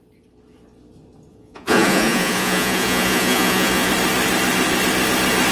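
Countertop blender switched on about one and a half seconds in and running steadily at full speed, giving a thin liquid batter a short blend to work in the baking powder just added.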